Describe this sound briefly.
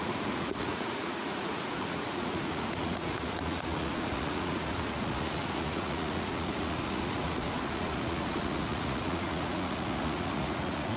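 Steady rushing of river water pouring over a low weir.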